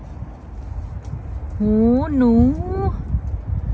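A low, uneven rumble on the microphone, with a woman's voice speaking a short phrase from a little under two seconds in.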